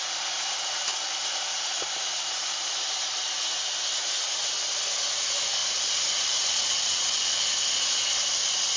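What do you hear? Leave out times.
Sawmill band saw cutting lengthwise through a large log: a loud, steady hiss with a high whine.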